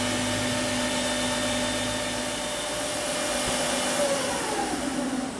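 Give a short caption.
Machinery of an automatic lumber-package cross-cutting line running with a low hum.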